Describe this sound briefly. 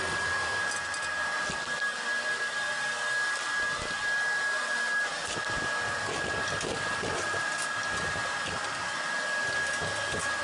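Bandsaw running and cutting through a thick block of UHMW plastic, with scraping and knocks as the piece is fed through.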